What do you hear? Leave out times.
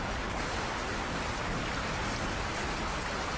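Steady recorded rain falling: an even, unbroken hiss of rain with no breaks or changes.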